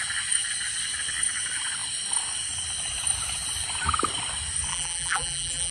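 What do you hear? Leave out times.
Steady night chorus of frogs calling. A few sudden splashes in the shallow water as a long fishing spear is worked in it.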